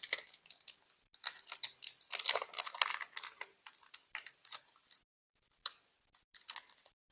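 Foil wrapper of a Pokémon booster pack crinkling and crackling between the fingers as it is picked at to tear it open: an uneven run of small crackles and clicks, with short pauses.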